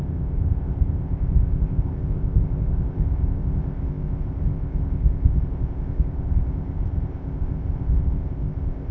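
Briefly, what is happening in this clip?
A car driving along, a steady low rumble of road and engine noise.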